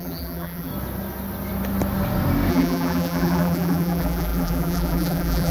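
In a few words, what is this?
vehicle engine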